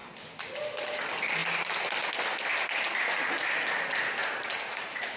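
Audience applauding, swelling about half a second in and fading away near the end.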